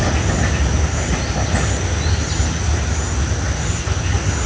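Outdoor rural ambience: a short, high chirp repeats about once a second over a steady low rumble.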